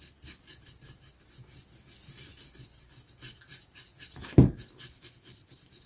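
Paint brush bristles dry-brushing the spiny edges of a plastic miniature: quick, faint, repeated scratchy strokes of a near-dry brush. One louder tap comes about two-thirds of the way through.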